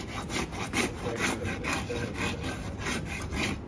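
Farrier's flat hoof rasp scraping back and forth across a horse's bare hoof, about two strokes a second, stopping near the end: the hoof being levelled before a new shoe goes on.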